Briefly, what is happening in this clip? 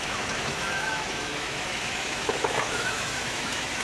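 Steak, corn and onions sizzling steadily on a hot iron serving plate.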